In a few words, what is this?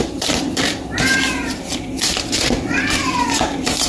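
cat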